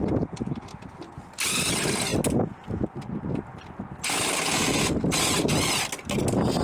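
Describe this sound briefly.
Knocks, rattles and handling noise of hand work in a rooftop air-conditioning unit's control box.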